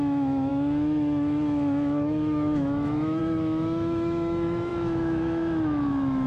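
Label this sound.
motorcycle engine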